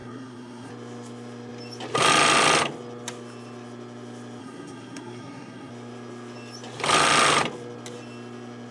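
Domestic sewing machine running in two short bursts of stitching, each under a second, about one and a half and six and a half seconds in, sewing a seam through thick terry cloth. A steady low hum lies underneath between the bursts.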